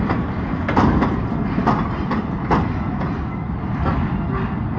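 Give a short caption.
Container freight wagons rolling past on jointed track: a steady low rumble with wheels clacking over rail joints and points.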